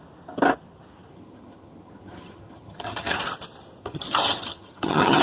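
One short knock about half a second in, then rustling and crunching as the Calliandra bonsai forest is handled: foliage brushing and root-bound soil crumbling, loudest near the end.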